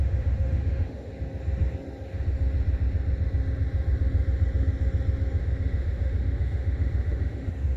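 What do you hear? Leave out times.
Amtrak passenger train pulling away behind a GE P42DC diesel locomotive: a loud, steady low rumble of the engine and rolling cars.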